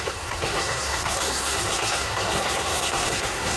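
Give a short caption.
JR Kyushu Kiha 200-series diesel railcar passing: its wheels click over the rail joints and its engine hums low.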